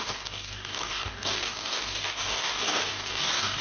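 Paper wrapping crinkling and rustling in irregular bursts as small bowls are unwrapped from it by hand, with a soft knock about a second in.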